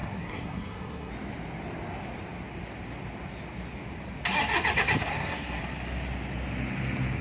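A motor vehicle engine starting: a sudden clatter about four and a half seconds in, settling into a steady low idle rumble.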